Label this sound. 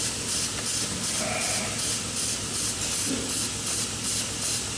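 milking machine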